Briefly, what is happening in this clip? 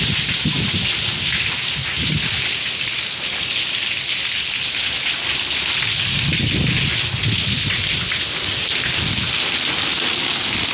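Water pouring down from a freshly cast concrete roof slab and splashing onto the floor below, a steady rain-like hiss; the slab is being flooded with water to cure it.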